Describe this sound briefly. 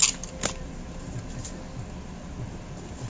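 Scattered light clicks and taps of a craft knife, rubber sheet and wooden table tennis blade being handled on a cutting mat.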